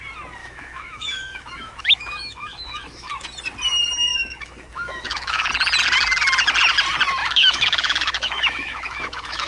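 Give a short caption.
Shorebirds calling on a tidal mudflat.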